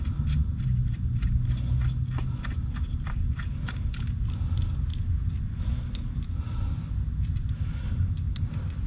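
Irregular clicks and light metal-on-metal ticks of a ratchet with a 10 mm socket undoing the bolts that hold an ignition coil pack, over a steady low hum.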